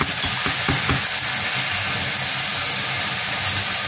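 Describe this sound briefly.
Rghaif (Moroccan layered flatbreads) sizzling steadily in oil on a cast-iron griddle pan, with a few short clicks as they are handled.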